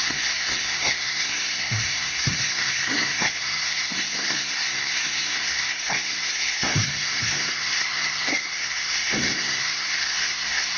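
A VEX flywheel launcher with two turbo-geared motors and 1:7 external gearing, one motor per flywheel, spinning at speed: a steady whirring hiss with a faint high whine. Short knocks come irregularly, about every second or two.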